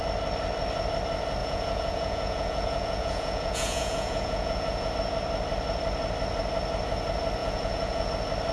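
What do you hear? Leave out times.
Class 66 diesel locomotive's EMD two-stroke V12 engine idling steadily while stabled, with a steady high whine above the engine note.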